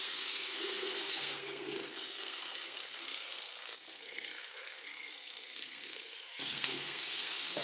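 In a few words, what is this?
water tap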